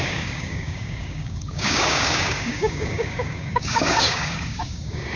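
Shallow water splashing and lapping as a small dog swims after a stick, a rushing sound that swells about two seconds in and again about four seconds in.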